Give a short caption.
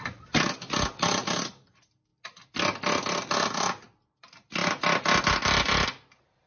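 Pneumatic air chisel with a wide bit hammering into the spot welds between a rusty steel floor pan and the rocker panel, popping them loose.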